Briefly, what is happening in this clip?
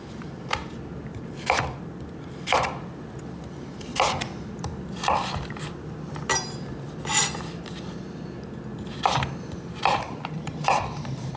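Chef's knife cutting carrot planks into strips on a wooden cutting board.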